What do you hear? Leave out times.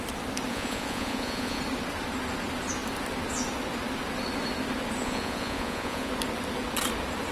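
Steady outdoor background noise with a low hum.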